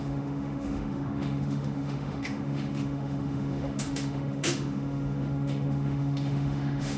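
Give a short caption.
A person eating noodles: a few short slurping and sniffing noises over a steady low hum.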